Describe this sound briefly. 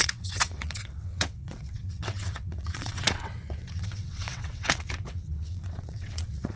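An iPhone X being handled in its cardboard box and lifted out.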